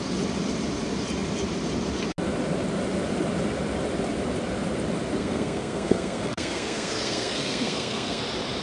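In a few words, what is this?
river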